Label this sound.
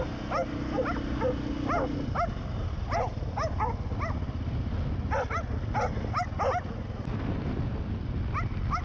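dog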